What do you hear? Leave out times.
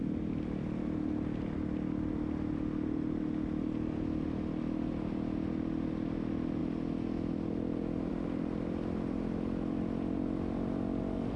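Yamaha WR250R's single-cylinder four-stroke engine running steadily under way.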